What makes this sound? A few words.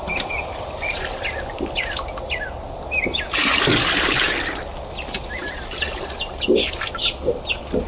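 pouring liquid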